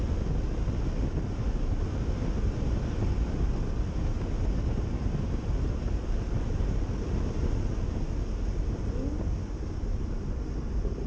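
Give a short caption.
A Porsche sports car at track speed heard from inside the cabin.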